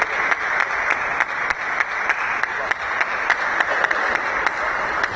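Arena crowd noise with a steady beat of rhythmic unison clapping, about three claps a second, over the spectators' hubbub.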